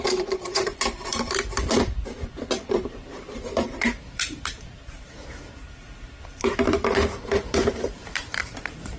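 Hard 3D-printed plastic parts clicking and knocking together as they are handled and fitted, in irregular sharp taps that come in two busy clusters with a lull between.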